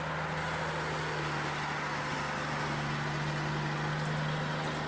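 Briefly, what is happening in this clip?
Log truck engine running loud and steady at high speed.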